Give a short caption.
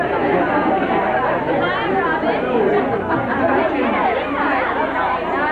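Crowd of people all talking at once, a steady babble of many overlapping voices with no single voice standing out.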